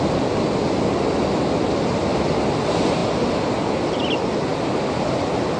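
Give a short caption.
Ocean surf breaking on rocks, a steady, continuous wash of wave noise.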